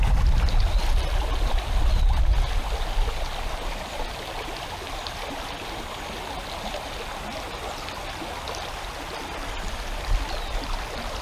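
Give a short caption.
Steady rush of a shallow river flowing over a rocky bed.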